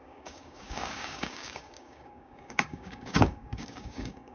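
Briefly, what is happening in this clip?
Handling of a parcel's bubble wrap and cardboard box.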